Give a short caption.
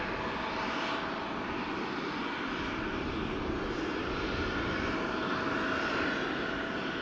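Jet aircraft engines running steadily.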